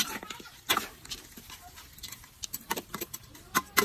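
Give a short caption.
Metal spatula clinking and scraping against a pan while stir-frying chopped duck with herbs: a run of irregular sharp clinks, some coming in quick clusters.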